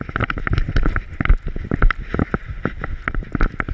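GoPro strapped in a body harness on a dog's back, knocking and rubbing as the dog moves about: a quick, irregular run of clicks and thumps, several a second.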